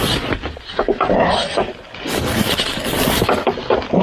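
Green ratchet tie-down strap being worked by gloved hands over a fabric tarp: runs of sharp ratchet clicks about a second in and again past three seconds, with the tarp and strap webbing rustling between them.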